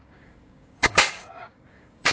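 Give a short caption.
Air-powered grease gun firing in short, sharp bursts as grease is pumped into the tractor's fittings.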